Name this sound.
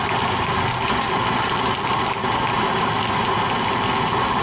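frying vegetables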